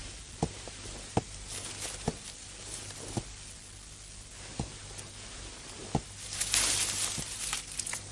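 A series of soft, single knocks at uneven intervals of about a second over a steady low hum, followed near the end by a brief dry rustle.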